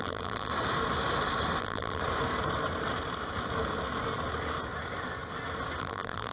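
Bumoto Regnum maxi-scooter being ridden: a steady rush of air and road noise, with the engine running underneath it and no sudden events.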